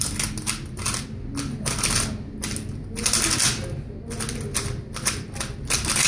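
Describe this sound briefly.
A 3x3 speed cube being turned fast by hand, giving dense runs of plastic clicking and clacking.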